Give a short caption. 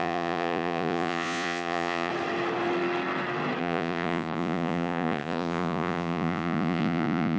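IMSA GT and prototype race cars passing one after another at full throttle. Their engine notes climb and drop back again and again as they shift up through the gears, with several cars overlapping.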